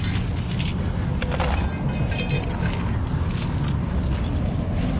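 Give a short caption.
A steady low engine rumble from an idling vehicle, with the scrape and clatter of broken plastic and glass crash debris being gathered by gloved hands off asphalt.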